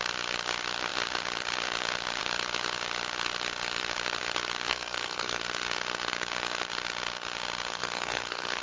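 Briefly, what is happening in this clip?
Electric motor and propeller of a small FPV model plane running steadily in flight: a constant whine with several steady tones over hiss.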